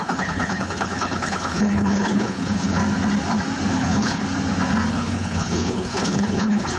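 Engine-like running sound of a Huina radio-controlled toy excavator driving on its tracks. It is steady, with a deeper hum that comes in about one and a half seconds in.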